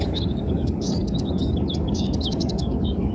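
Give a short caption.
Small finches calling and twittering: short, sharp falling chirps repeated many times throughout.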